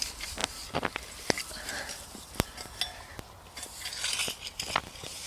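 Metal garden hand tool digging through soil to lift potatoes: short scrapes and irregular sharp clicks as the blade goes into the ground, the loudest about two seconds in.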